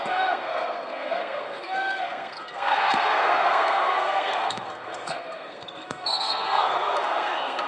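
Basketball game sound in a gym: the ball bouncing and shoes squeaking on the hardwood court over crowd noise and voices. The crowd grows louder about two and a half seconds in and again near the end.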